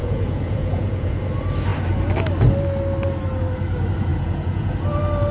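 Steady low rumble of a moving vehicle heard from inside it, with a faint hum that drifts slightly in pitch. A single sharp thump about halfway through.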